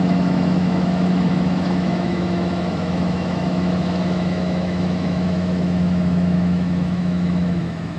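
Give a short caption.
A vehicle engine running steadily.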